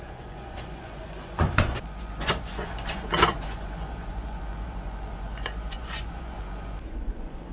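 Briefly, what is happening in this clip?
Kitchen handling sounds around a metal sheet pan and an oven: scattered clicks and several sharp clanks and knocks.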